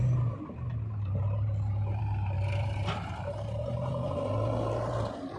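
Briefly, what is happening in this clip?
JCB 3DX backhoe loader's diesel engine running and revving up and down as the front loader bucket digs into soil and lifts it, with a few short knocks of the bucket along the way.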